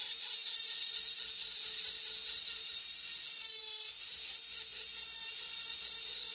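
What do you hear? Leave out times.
Dremel 4000 rotary tool driving a flex shaft with a silver taper carving burr, running as a steady, high-pitched whine while the burr cuts into wood.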